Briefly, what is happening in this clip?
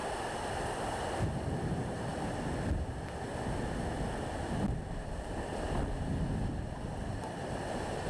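Heavy rain and strong microburst winds making a loud, steady rush.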